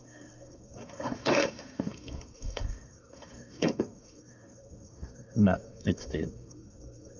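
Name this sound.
microphone handling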